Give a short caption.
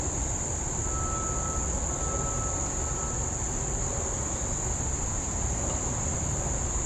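Steady, unbroken high-pitched insect trill over a constant low rumble.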